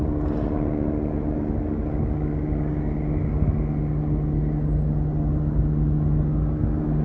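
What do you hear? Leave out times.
AgustaWestland AW109S Grand helicopter approaching, its twin turboshaft engines and main rotor making a steady low drone that grows gradually louder.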